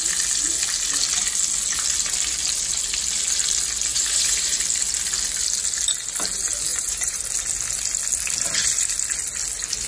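Oil sizzling steadily as flour-dredged chicken pieces shallow-fry in a skillet, with a sharp tap of a fork against a glass bowl about five and a half seconds in as fried pieces are moved out.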